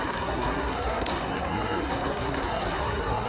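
Steady street background noise with a low rumble of traffic, and a brief light crinkle of a snack wrapper being handled about a second in.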